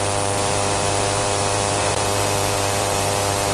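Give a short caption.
Steady electrical mains hum with a buzz of evenly spaced overtones and a constant hiss.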